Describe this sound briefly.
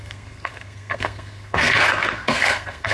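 Metal spoon scooping and scraping crumbly bath bomb mixture into a round metal mould half.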